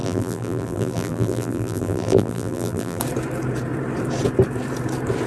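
A hand kneading and squishing flour into a wet dough mixture in a glass bowl: faint soft pattering and squelching over a low steady hum. A sharp knock sounds about two seconds in, and a softer one a little before the end.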